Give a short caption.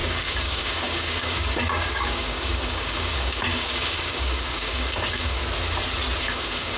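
Sliced capsicum, carrot and onion sizzling in oil in a kadai while being stir-fried with a silicone spatula, with a few sharp knocks of the spatula against the pan.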